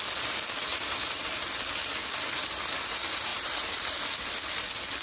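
Sliced potatoes and green peppers sizzling in hot olive oil in a skillet: a steady crackling hiss.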